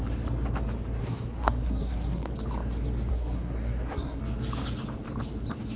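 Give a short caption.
A puppy eating from a plastic bowl: scattered small chewing and lapping clicks.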